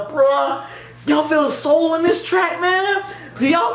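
Vocals from a hip-hop track playing back: a voice singing or rapping in phrases, with two short pauses.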